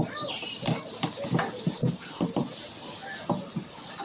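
Irregular sharp clicks and clinks of a hand tool and small metal parts against the aluminium crankcase of a Hero Honda CBZ Xtreme 150cc engine during reassembly. There are about ten taps, the loudest about a second in.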